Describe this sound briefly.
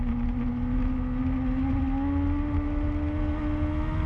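Onboard motorcycle engine at track speed.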